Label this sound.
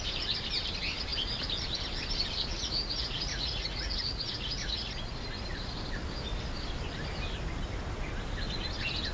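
bird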